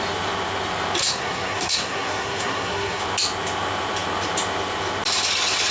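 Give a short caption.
A flat hand file rasping back and forth over a model jet's wing, grinding down hardened white filler.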